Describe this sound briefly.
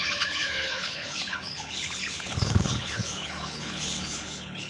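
A flock of budgerigars chattering and warbling, with rising and falling chirps overlapping throughout.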